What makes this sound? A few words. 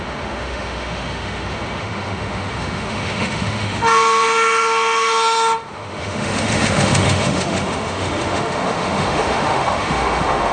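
train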